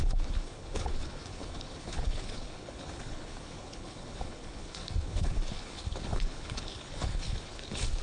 Copse by Portesham, Dorset, UK - Muddy walk